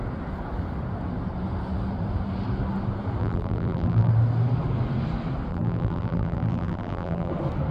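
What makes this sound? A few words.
jet airplane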